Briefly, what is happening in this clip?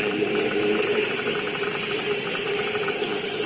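Long-tailed macaques chewing and biting ripe mango: soft wet smacking with small scattered clicks, over a steady hum in the background.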